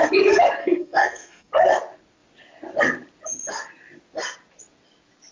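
A pet dog barking, a quick run of barks and then a few single barks about a second apart, stopping about four and a half seconds in; it is heard through a video-call microphone. The dog is warning that someone is arriving.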